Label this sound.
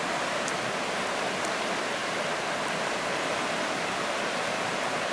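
water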